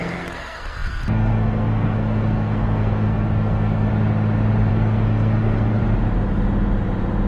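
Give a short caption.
Vehicle engines running steadily across a string of short clips that cut abruptly from one to the next.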